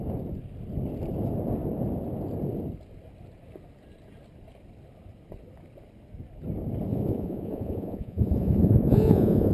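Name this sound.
wind noise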